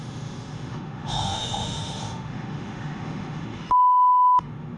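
A woman's sharp, hissing breath in pain from a bull ant bite, then about four seconds in a short, steady censor bleep.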